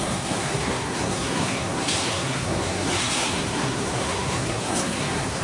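Fuzhou Jinxiang ham sausage machine running: a loud, steady mechanical clatter, with short hisses about two seconds in and again about a second later.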